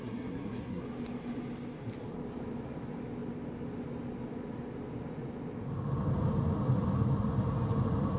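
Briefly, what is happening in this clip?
Pit Boss pellet grill running its startup cycle, its fan humming steadily.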